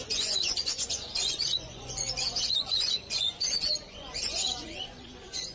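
A flock of caged lovebirds chattering: many quick, high-pitched chirps and squeaks overlapping without pause.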